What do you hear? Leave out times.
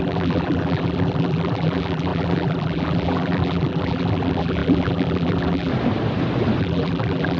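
The Virgin River flowing: a steady, even rush of running water.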